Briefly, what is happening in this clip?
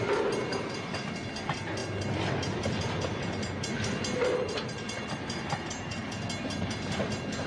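Freight train cars rolling past at close range: a steady rumble of steel wheels on rail.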